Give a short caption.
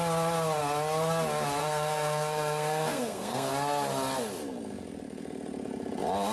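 Two-stroke chainsaw running at a steady idle.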